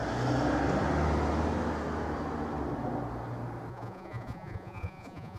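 A passing motor vehicle: a low engine hum that swells about half a second in and then fades away. A couple of faint, short high chirps come near the end.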